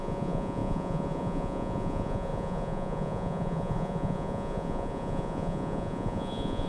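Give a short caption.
Steady mechanical hum of a running machine at an unchanging pitch.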